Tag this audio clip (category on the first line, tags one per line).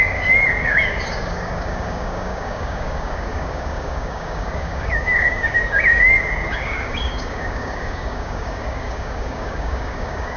Soundscapes > Nature
alice-holt-forest
nature
field-recording
meadow
phenological-recording
raspberry-pi
soundscape
natural-soundscape